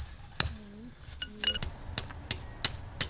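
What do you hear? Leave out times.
Claw hammer striking a metal tent stake into grassy ground. Each blow is a sharp knock with a bright metallic ring.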